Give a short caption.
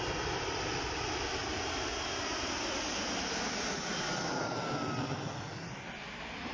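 F-35B Lightning II in STOVL mode, its jet engine and shaft-driven lift fan running together in a slow, low approach.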